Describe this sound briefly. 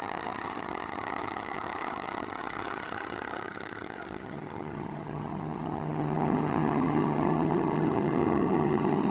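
Heavy trucks, Scania tractor units among them, driving past one after another, their diesel engines running steadily over tyre and road noise.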